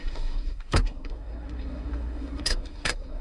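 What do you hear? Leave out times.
A few clicks and knocks in a New Holland tractor cab.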